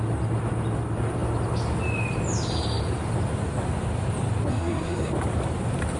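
Steady hum of honeybees flying around open hives. About one and a half seconds in, a bird gives a short whistled note and a falling chirp.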